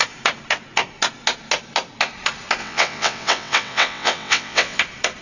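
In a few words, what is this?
clapping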